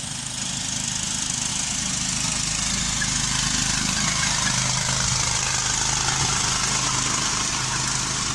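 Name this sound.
miniature locomotive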